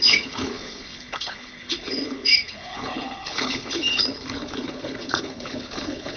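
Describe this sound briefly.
Hand milking a cow into a metal pail: fast, rhythmic squirts of milk jetting from the teats and hissing into the frothy milk already in the pail.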